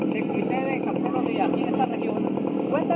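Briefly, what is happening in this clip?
Voices talking over a steady low rumble of background noise.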